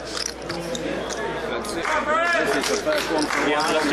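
Low murmur of voices in a large hall, with scattered sharp clicks of poker chips being handled at the table.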